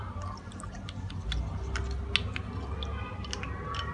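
A spoon stirring baking soda and water in a bowl, clicking against the sides in faint, irregular light ticks.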